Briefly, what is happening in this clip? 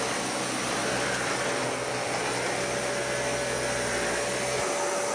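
Dyson Cinetic Big Ball upright vacuum cleaner running steadily while vacuuming a rug, with a steady whine over the rush of air.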